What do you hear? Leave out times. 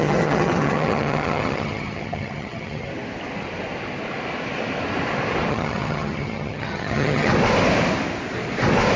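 Small waves breaking at the shore and washing up the sand.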